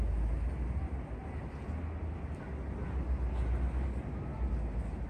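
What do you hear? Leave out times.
Low, steady rumble of a ferry under way, with wind buffeting the microphone.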